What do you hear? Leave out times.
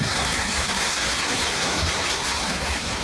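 Battery-powered Lego train running along plastic Lego track, its motor and wheels making a steady rattling hum.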